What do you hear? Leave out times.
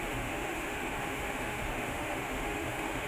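Cremation furnace running with the coffin burning inside: the burners and fans make a steady, even rushing noise with a faint hum, unchanging throughout.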